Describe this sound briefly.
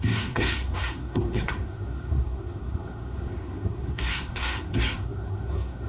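Wooden spatula knocking and scraping on a non-stick flatbread pan while a thin yufka dough sheet cooks dry.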